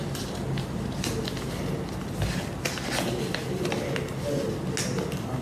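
A sheet of paper being folded and creased by hand on a table: faint rustling with a few sharp crackles as the folds are pressed down, and a dull knock a little before the end.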